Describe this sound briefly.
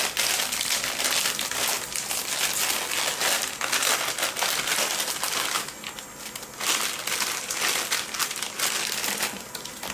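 Water poured from a plastic bottle onto a cast-iron pot-lid griddle heaped with bean sprouts, splashing on the metal.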